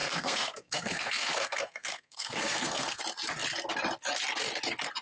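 Latex 260 modelling balloons rubbing and squeaking against each other as they are twisted into a pinch twist, in scratchy bursts with short breaks.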